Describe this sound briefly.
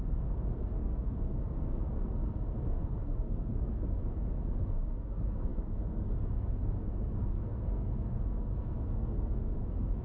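Steady road noise of a car cruising at highway speed: an even rush of tyre and wind noise, deepest and strongest in the low range.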